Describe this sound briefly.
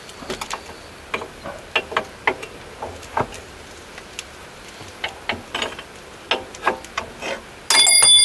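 Scattered light metallic clicks and knocks from tools and suspension parts being handled.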